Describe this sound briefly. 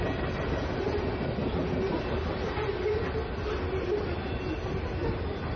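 Long freight train of covered hopper cars rolling past: a steady rumble of steel wheels on rail, with occasional sharp clicks from the wheels.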